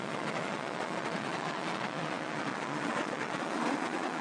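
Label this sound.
traffic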